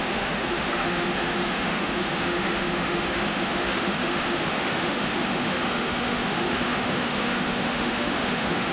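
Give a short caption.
Tritech airless paint sprayer in use: a steady hiss of coating atomizing from the gun's spray tip over a steady low hum, going on without a break.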